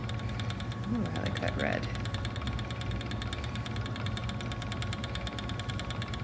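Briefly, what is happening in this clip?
Ashford Elizabeth 2 spinning wheel running steadily under treadling, a continuous mechanical whir with a low hum and a fine even rhythm. The wheel is dry and a bit out of balance and needs oiling.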